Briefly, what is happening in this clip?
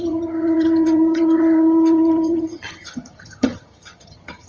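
Eating by hand from a steel plate: fingers mixing rice, scattered clicks and light scrapes on the metal, and chewing.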